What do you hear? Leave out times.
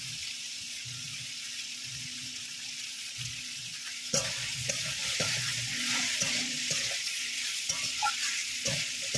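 Chopped taro stolons sizzling in hot oil in a kadai.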